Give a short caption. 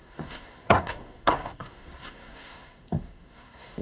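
Someone eating with chopsticks from a rice bowl.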